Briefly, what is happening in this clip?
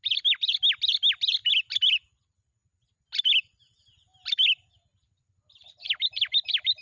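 Sooty-headed bulbul (kutilang) calling loudly.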